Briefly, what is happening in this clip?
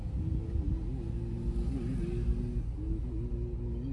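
Cabin sound of a Maruti Suzuki A-Star's small three-cylinder petrol engine and road noise while driving in city traffic, a steady low rumble, with voices talking over it.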